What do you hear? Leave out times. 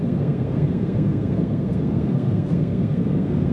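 Steady cabin noise of an Embraer ERJ-170 airliner in flight: the low, even rumble of its CF34 turbofan engines and the rush of air past the fuselage, with a faint steady high whine.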